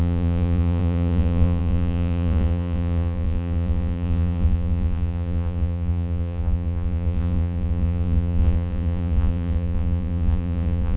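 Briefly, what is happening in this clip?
Volvo EC220 excavator's diesel engine running steadily under hydraulic load, heard inside the cab while the boom swings a suspended pipe.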